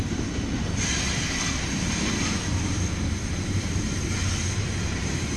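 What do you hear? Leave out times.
Double-stack container train's steel wheels running on the rail as the well cars pass, a steady low rumble under a loud high-pitched squeal from wheel-on-rail friction. The squeal fades briefly a few times and comes back.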